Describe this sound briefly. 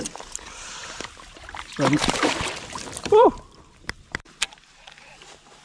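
Water splashing and sloshing against a plastic kayak hull as a Murray cod is handled and released over the side.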